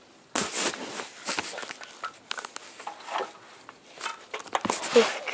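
Handling noise from a handheld camera being carried and moved about: irregular rustling, bumps and clicks with footsteps, the loudest bump about five seconds in.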